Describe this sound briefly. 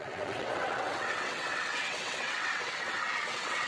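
Electric locomotive and passenger coaches passing through a level crossing at speed.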